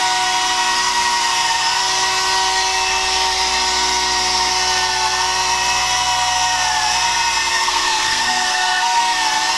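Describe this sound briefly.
Air-powered dual-action (DA) sander running steadily on fresh paint during wet sanding with fine paper, a high whine over a hiss, its pitch wavering slightly now and then.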